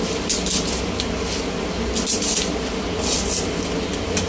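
Dry onion skin being peeled and scraped against the curved iron blade of a boti: several short, crisp rasps in small clusters.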